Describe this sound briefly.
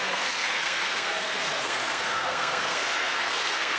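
Steady din of an ice hockey arena, with faint distant shouts now and then over it.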